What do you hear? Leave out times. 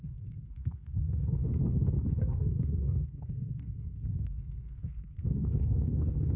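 Scuba diver breathing through a regulator underwater.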